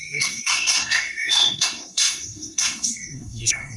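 Young wild-caught white-rumped shama in a cage calling a quick run of short, sharp chirps, about three a second, with a few brief whistled notes among them. A sharp click comes near the end.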